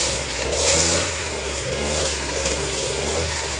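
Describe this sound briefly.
Backpack brush cutter's small engine running under load while cutting undergrowth.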